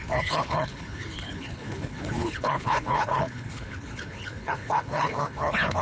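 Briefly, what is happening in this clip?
Geese honking in repeated short bursts, several calls in a row each time. The flock is a mix of white domestic geese and Canada geese.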